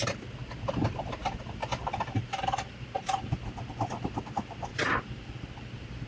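Hands handling a metal electrical-box switch controller and removing the screws from its cover plate: a string of small irregular clicks and taps, with one louder knock about four and a half seconds in.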